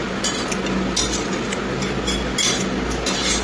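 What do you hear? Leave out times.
Cutlery clinking against a dish while eating, in scattered light clicks.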